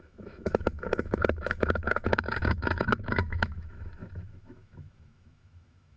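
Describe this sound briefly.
Ratchet tie-down strap being cranked tight.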